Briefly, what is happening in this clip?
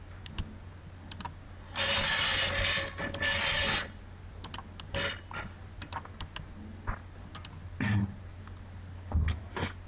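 Computer keyboard and mouse clicks, scattered and light.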